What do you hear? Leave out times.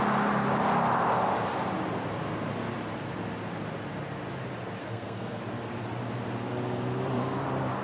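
Cars lapping a road course, their engines running hard and passing by in turn, the engine notes rising and falling as they accelerate and lift.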